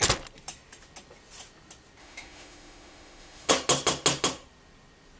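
Spatula scraping and knocking against a glass bowl held over a stainless steel mixing bowl, getting the last of the biscuit mixture out: one sharp knock about half a second in, a few light clicks, then a quick run of about seven taps about three and a half seconds in.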